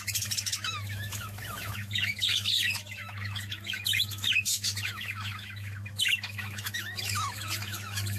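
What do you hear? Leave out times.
A flock of budgerigars chattering and squawking, with many short, overlapping high calls and a steady low hum underneath.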